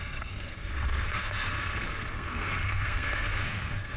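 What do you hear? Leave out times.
Skis hissing and scraping over packed snow on a downhill run, the scrape swelling and fading with the turns, over steady wind rumble on the camera's microphone.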